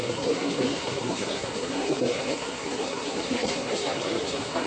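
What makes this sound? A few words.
train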